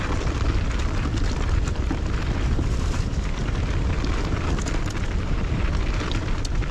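Wind buffeting an action camera's microphone in a steady heavy rumble, with a mountain bike's knobby tyres crunching and ticking over loose gravel as the rider pedals hard at speed.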